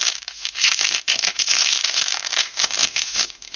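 Crinkly foil wrapper of a football trading card pack being torn open and crumpled by hand: a quick, irregular run of sharp crackles that stops just before the end.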